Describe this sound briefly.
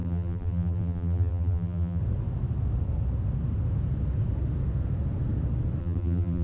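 Steady wind and road rumble from riding a Yamaha NMAX 155 scooter at an even pace, with the scooter's engine running underneath.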